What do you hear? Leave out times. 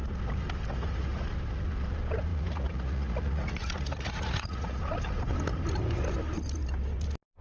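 A truck engine idling steadily, with occasional clinks and knocks of chain and metal as the axle is secured on the truck bed.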